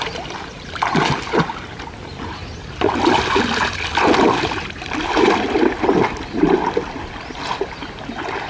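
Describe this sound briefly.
Shallow stream water splashing and sloshing in irregular bursts as hands grope through it and over submerged rocks.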